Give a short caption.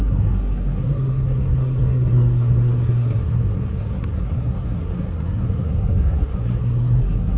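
A car driving on a snowy, slushy road, heard from inside the cabin: a steady low rumble of the snow tyres and road, with an engine hum that comes and goes in stretches as the throttle changes.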